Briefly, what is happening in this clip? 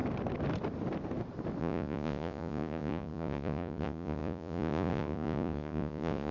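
Wind rushing over the microphone aboard a sailing yacht under way.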